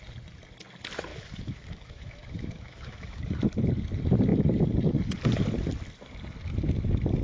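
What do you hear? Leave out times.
Hooked tilapia thrashing and splashing at the pond's surface as it is played in toward the landing net. A few sharp clicks come first.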